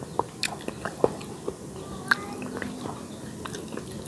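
Eating soup from a plate: chewing, with several sharp clinks of a metal spoon against the plate.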